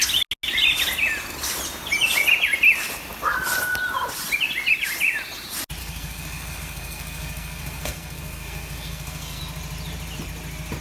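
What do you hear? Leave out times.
Birds chirping and singing in short, quick up-and-down phrases.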